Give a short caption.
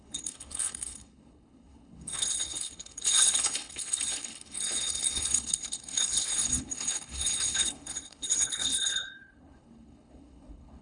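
Plastic rhinestones, sequins and beads poured from a clear plastic cup, clattering and tinkling against each other in two long rattling showers, with scattered single clicks between them.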